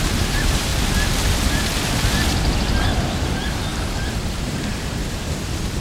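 Steady rush of a large waterfall, with short high chirps repeating over it about twice a second. The sound cuts off abruptly at the end.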